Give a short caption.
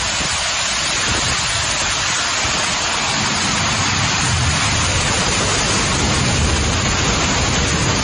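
Heavy rain hissing steadily, with runoff pouring in streams off the edge of the highway overpass into the water below.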